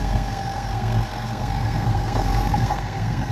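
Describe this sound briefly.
John Deere 1600 Turbo wide-area mower's diesel engine running steadily while the mower is driven around.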